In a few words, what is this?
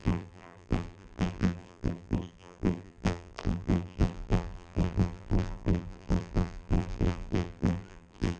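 punching bag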